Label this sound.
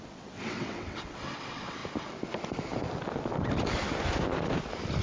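footsteps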